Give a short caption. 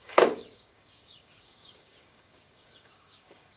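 Small birds chirping throughout.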